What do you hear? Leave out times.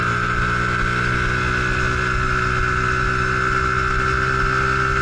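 Honda XR50 mini dirt bike's 49cc four-stroke single-cylinder engine running as the bike is ridden.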